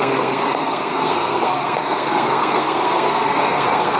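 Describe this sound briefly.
Okayama streetcar (the Tama tram) running along its street track, its wheels clicking over rail joints, with road traffic around it.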